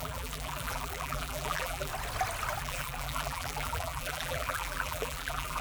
Mont-Saint-Guibert, Belgique - Houssière river
The Houssière river, flowing in the small and quiet village of Hévillers.
Mont-Saint-Guibert, Belgium, 14 August 2016